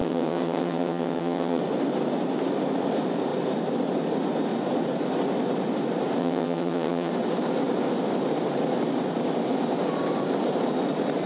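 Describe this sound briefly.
Steady cabin noise of an Airbus A321-211 in flight, heard from a seat beside the wing: the even rush of airflow and its CFM56 turbofan engines, with a faint steady high tone over it.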